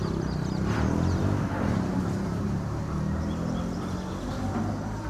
Same place, different day and hour.
San Jacinto de Buena Fe, Ecuador